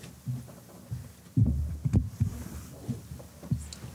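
A few dull, low thumps and bumps, the loudest cluster about one and a half seconds in, over faint room noise.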